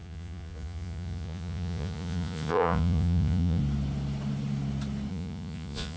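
A low, steady engine hum that swells and then slowly fades, with one sharp knock about two and a half seconds in.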